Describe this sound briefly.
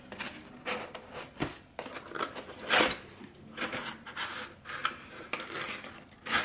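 Cardboard packaging scraping, rubbing and knocking as a CPU cooler is pulled out of its box and cardboard inserts.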